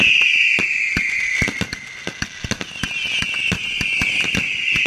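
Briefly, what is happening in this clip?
Fireworks going off. There are three long whistles, each falling in pitch.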